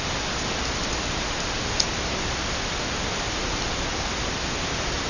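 Steady, even hiss of recording noise with no speech, and one faint click about one and a half seconds in.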